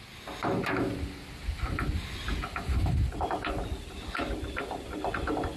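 Irregular metal clicks and clanks as a locking door handle is worked into the latch hole of an M35A2 truck's steel door, the loudest about half a second in and again past four seconds.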